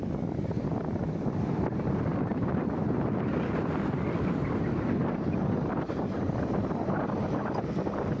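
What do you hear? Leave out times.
Strong wind buffeting the microphone, a loud, steady rushing that covers everything else.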